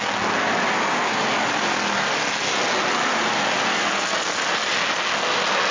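A field of street stock race cars with their engines running as they circulate the track, a steady, loud blend of engine noise with no single car standing out.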